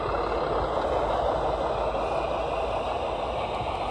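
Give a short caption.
Radio-controlled 8x6 model semi truck running.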